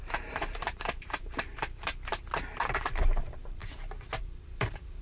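A deck of tarot cards shuffled by hand: a quick run of light card clicks and flicks, thinning out in the second half, with a few sharper snaps shortly before the end.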